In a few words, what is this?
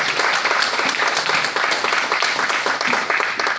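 applause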